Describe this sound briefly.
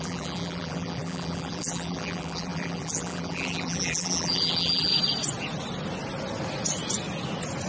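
Wild birds chirping.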